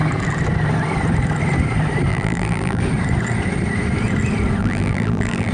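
Boat engine running steadily, with a high whine wavering in pitch above it.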